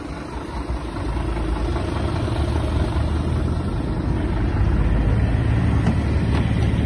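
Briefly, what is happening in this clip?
Refrigerated truck idling.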